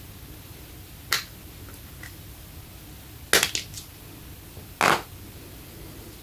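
Plastic back cover of a Nokia 5300 XpressMusic being prised off by hand: sharp plastic clicks, one about a second in, a quick cluster past halfway, and the loudest snap about four and a half seconds in as the cover comes free.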